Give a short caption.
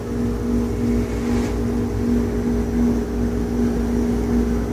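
Steady, faint electrical hum from the terrarium's mains-powered equipment, such as its waterfall pump and fogger, holding one pitch throughout.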